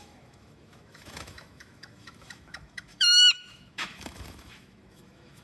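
An Indian ringneck parakeet gives one loud, short squawk about three seconds in, with soft taps and rustles around it.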